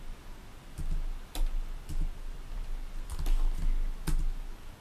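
Computer keyboard keys and mouse buttons clicking, about six short separate taps spread over a few seconds, above a low steady hum.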